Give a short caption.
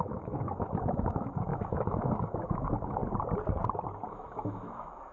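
Muffled underwater rumbling and gurgling picked up by a camera submerged in a river.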